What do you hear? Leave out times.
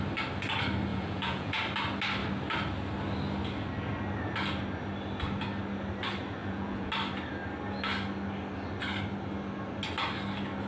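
A utensil clinking against a small stainless steel bowl as egg mixture for an omelette is beaten, in quick irregular runs of sharp clinks with short pauses between them.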